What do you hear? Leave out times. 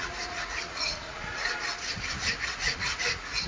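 Hand file scraping over the edges of a small sand-cast metal frame in quick, uneven back-and-forth strokes, finishing off the rough casting.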